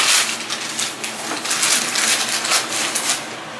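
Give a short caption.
Scattered light clinks and knocks of dishes and kitchen utensils on a hard counter, over a low steady hum.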